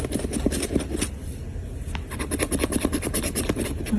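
A coin scraping the scratch-off coating off a paper lottery ticket in rapid, short back-and-forth strokes.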